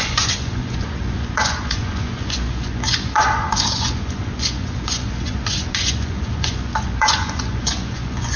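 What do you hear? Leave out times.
A utensil clinking and tapping against a mixing bowl as shredded cabbage is stirred together with mayonnaise for coleslaw: irregular clicks, some with a short ring.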